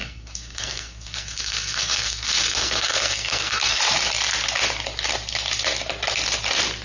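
Magic: The Gathering collector booster pack wrapper crinkling and being torn open by hand. The crackle builds over the first couple of seconds and is loudest about four seconds in, then goes on more loosely as the wrapper is peeled back, and dies away near the end.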